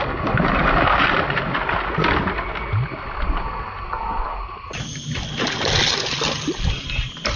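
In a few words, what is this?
fish splashing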